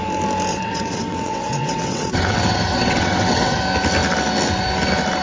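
Electric hand mixer running with its beaters in cake batter, a steady motor whine that drops slightly in pitch a little over two seconds in.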